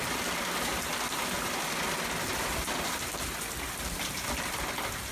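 Steady rain falling, with faint scattered drip ticks.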